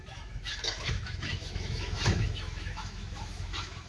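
Steady low rumble of a city bus engine heard from inside the passenger cabin, with one sharp knock a little past the middle.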